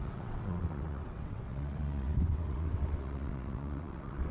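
Road traffic on a city street: passing cars make a steady low rumble with engine hum. There is one brief low thump about halfway through.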